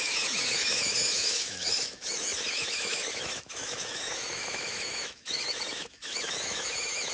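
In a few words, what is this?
RC car motor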